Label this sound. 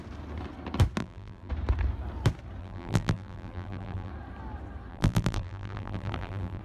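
fireworks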